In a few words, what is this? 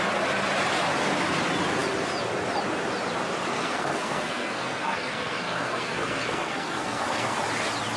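birds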